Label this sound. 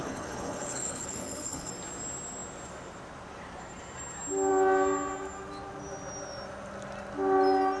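train horn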